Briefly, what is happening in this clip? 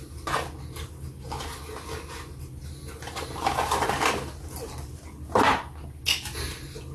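Close-up eating sounds: chewing and small mouth clicks.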